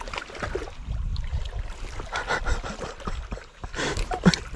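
Wind buffeting the microphone over water lapping on the rocks. In the last second or so, a few short pitched, gliding sounds, voice-like, are the loudest part.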